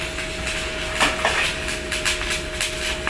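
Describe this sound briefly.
Hammer blows on a steel excavator hood panel for the first moment. After an abrupt cut comes a quieter stretch of scattered light metallic clicks over a steady hum.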